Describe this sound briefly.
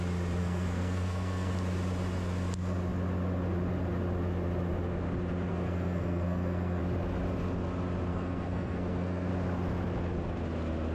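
Polaris RZR S 800's twin-cylinder engine running hard while the side-by-side is driven, heard from the cab.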